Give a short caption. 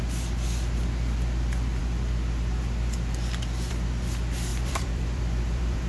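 Paper pages of a handmade junk journal rustling and ticking as they are handled and turned.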